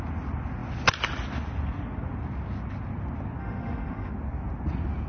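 A softball bat striking a pitched slowpitch softball: one sharp crack about a second in. Steady low wind rumble on the microphone runs underneath.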